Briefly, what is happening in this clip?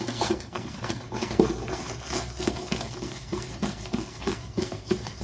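Wire balloon whisk mixing thick chocolate cake batter in a plastic bowl: quick, irregular light scraping and tapping of the wires against the bowl.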